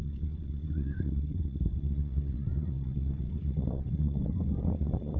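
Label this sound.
rocket engine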